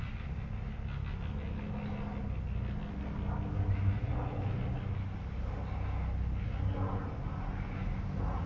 Mostecká, Mariánské Radčice, Tschechien - village walk
strolling around in Mariánské Radčice village (Sony PCM D50, Primo EM172)